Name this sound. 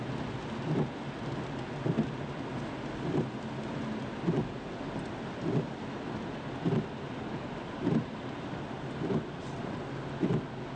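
windshield wiper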